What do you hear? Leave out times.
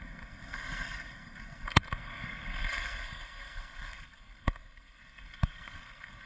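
Skis sliding and scraping over hard, tracked snow.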